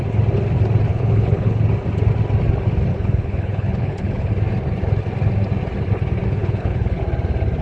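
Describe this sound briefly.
Golf cart driving, a steady low motor hum with rolling noise and occasional light clicks and rattles.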